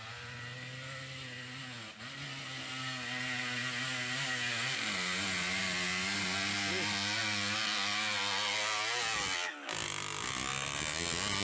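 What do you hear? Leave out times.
Dirt bike engine revving hard as the bike climbs a muddy uphill trail, growing louder as it nears and holding high revs with the rear tyre spinning and digging into the mud.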